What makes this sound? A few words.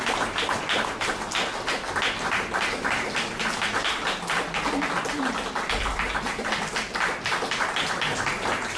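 applause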